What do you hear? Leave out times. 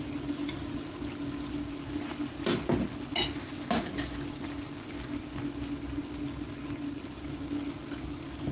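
Curry chicken simmering and bubbling in an electric pot over a steady hum.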